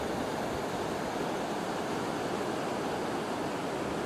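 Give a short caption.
Pacific Ocean surf breaking along a beach: a steady, even rush of waves, with some wind rumble on the microphone.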